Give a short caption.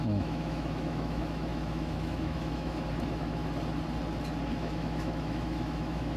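Steady mechanical hum of a running appliance, holding several fixed tones.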